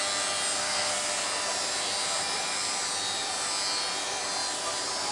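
Bacci Master-Win 5-axis CNC working centre's spindle and cutter machining solid wood: a steady whine over dense cutting noise.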